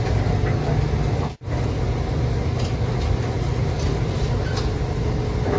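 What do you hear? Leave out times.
Dexter T900 commercial front-load washer running, its drum tumbling a load of laundry with a steady low rumble and a faint hum.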